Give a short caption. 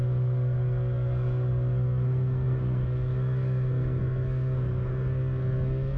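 Small outboard motor driving a boat under way, running steadily.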